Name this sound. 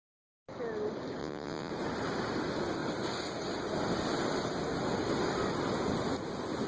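ocean waves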